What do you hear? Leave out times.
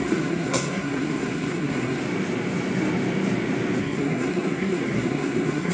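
Automatic tunnel car wash machinery running, heard from inside a car: a steady hum and rush of water spray and cloth brushes.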